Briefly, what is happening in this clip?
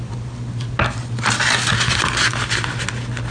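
Paper banknotes and a laminated plastic cash envelope being handled: light rustling and crinkling with a few sharp clicks.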